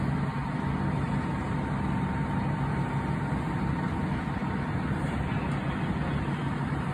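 Fire engine running steadily at the fire scene: a deep, constant engine drone with a thin steady whine above it.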